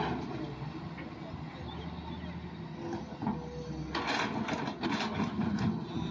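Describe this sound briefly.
Hitachi hydraulic crawler excavator's diesel engine running steadily under load as it digs and swings, with several louder bursts of noise as the bucket works the soil and rock.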